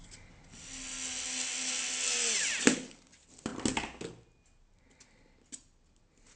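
Cordless drill/driver driving a small screw through the end of the sandpaper sleeve into a sanding drum. The motor runs steadily for about two seconds, then winds down with a falling pitch, followed by a few clacks about a second later.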